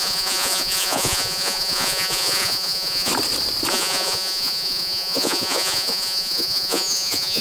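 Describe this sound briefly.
Steady high-pitched drone of insects.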